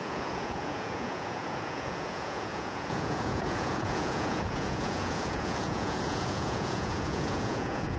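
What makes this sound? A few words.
waterfall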